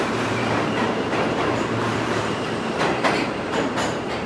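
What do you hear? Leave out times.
R160 subway train running past close by on the platform track: dense rumble and clatter over a low, pulsing hum.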